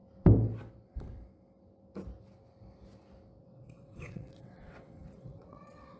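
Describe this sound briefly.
Metal fork clinking and scraping against a ceramic plate of risotto.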